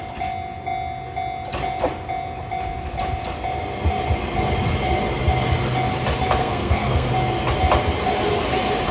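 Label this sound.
train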